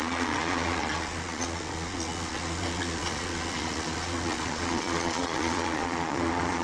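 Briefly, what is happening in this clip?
Hyundai 210-class crawler excavator's diesel engine running steadily, with a low constant hum and several swells in loudness as the arm works.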